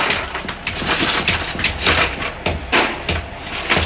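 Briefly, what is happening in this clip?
Hand hammer striking steel lock plates and pins on a metal block: a long run of sharp metallic taps, some in quick runs and some spaced out.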